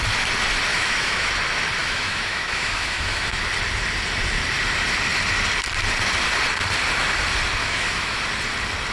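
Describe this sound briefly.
Rushing roar of flood-swollen whitewater rapids around a kayak, with a few sharp paddle splashes and knocks against the hull.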